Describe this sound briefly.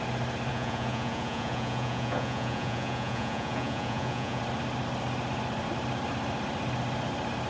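Workshop machinery running steadily with a low engine-like hum.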